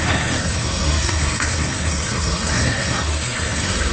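Steady high-pitched trill of crickets, over a low steady rumble of outdoor background noise, with one light click about one and a half seconds in.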